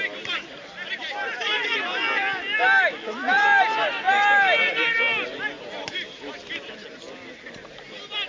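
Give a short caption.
Footballers and spectators shouting during open play.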